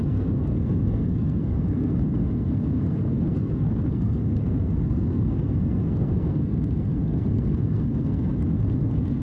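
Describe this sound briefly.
Airliner jet engines at takeoff power and the wheels on the runway, heard from inside the cabin as a loud, steady, deep rumble during the takeoff roll.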